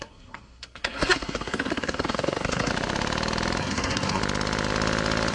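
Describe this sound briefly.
An engine sputters with irregular pops.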